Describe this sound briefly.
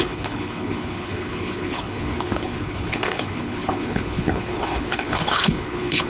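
Cardboard box and clear plastic packaging being handled during unboxing: irregular clicks, taps and crinkles, some sharp, over a steady low hum.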